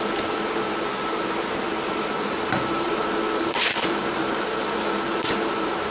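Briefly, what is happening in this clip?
Sharp metallic clicks and knocks from a homemade corner clamp and square steel tubing being handled, the clamp's toggle levers worked and the tube set against it.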